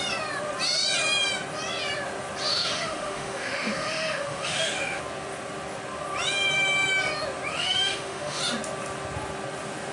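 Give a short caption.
A domestic cat meowing repeatedly.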